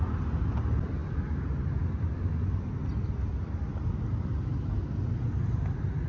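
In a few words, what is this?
engine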